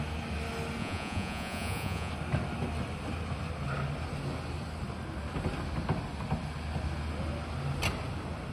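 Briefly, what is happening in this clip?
Tracked demolition excavator's diesel engine running steadily, with a few sharp knocks and cracks from the demolition work.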